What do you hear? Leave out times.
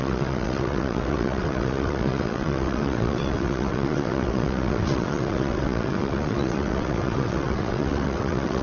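Jet airliner cabin noise in flight: a steady, low, even drone, with a few faint clicks of tableware.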